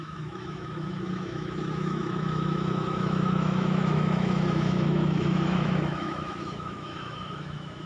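A motor vehicle passes: its engine grows louder, peaks about halfway through, then fades away.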